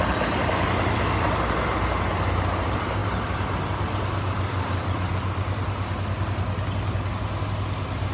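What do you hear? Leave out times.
Diesel farm tractor engines running as loaded tractors pull trailers of round hay bales past.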